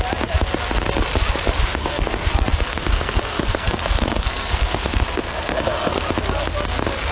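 A rapid-fire barrage of aerial fireworks: many shells bursting in quick succession, a dense, continuous run of bangs and crackling.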